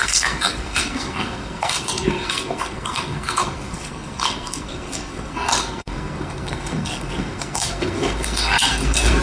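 Close-up biting and chewing of raw garlic cloves: crisp crunches and mouth clicks at irregular intervals, mixed with the papery crackle of garlic skin being peeled by fingers.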